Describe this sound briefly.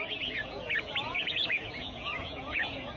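Many caged songbirds chirping and whistling at once, a dense tangle of short, overlapping rising and falling calls.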